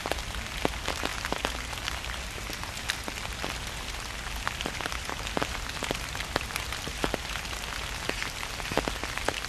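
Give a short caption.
Steady gentle rain, with many separate drops landing close by as sharp irregular ticks over an even hiss.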